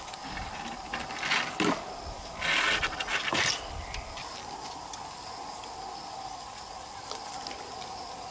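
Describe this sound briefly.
Fishing tackle being handled on a riverbank.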